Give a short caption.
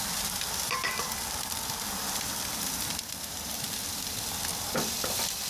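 Raw chicken drumsticks sizzling as they are laid skin side down on the hot grates of a charcoal grill. Metal tongs clink now and then, a few of the clinks ringing briefly.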